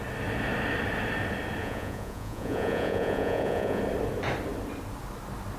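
A woman breathing slowly in and out through her nose: two long, soft breaths of about two seconds each, then a faint click about four seconds in.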